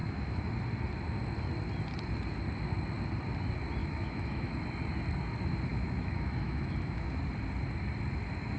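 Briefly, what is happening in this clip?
Distant freight train rolling away, a low steady rumble.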